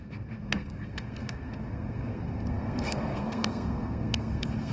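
Small electric motor and gears of an Adventure Force toy RC car running as it drives on concrete: a steady hum that slowly grows louder, with scattered sharp ticks.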